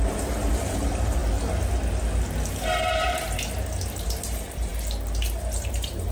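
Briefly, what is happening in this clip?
Water spraying steadily from a handheld shower head over a wet baby monkey and splashing onto a tiled floor.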